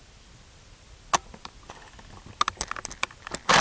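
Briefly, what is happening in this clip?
Rifle and scope handling noise picked up close to the microphone: scattered sharp clicks and knocks.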